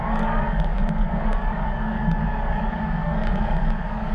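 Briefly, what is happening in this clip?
Audi car engine running under throttle on a snow-covered ice track, with a rumble of wind and tyre noise, the engine pitch rising and falling.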